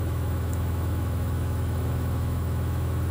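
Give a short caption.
Cockpit of a Cirrus SR20 in flight: a steady, low drone from its piston engine and propeller, unchanging in pitch and level.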